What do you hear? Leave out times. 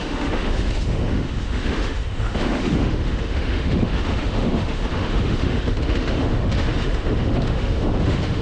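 Mountain bike descending a muddy trail at speed: tyres running over the dirt and the bike rattling over bumps in many sharp knocks, under steady wind noise on the microphone.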